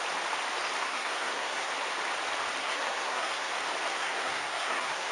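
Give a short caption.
Shallow river running over rocks and a small cascade: a steady, even rush of water.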